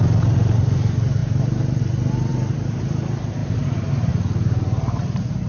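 A small engine running steadily, a low drone that eases slightly in the second half.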